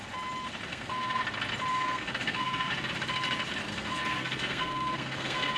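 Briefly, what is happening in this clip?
Caterpillar D10N bulldozer and 631E wheel tractor-scrapers running at work.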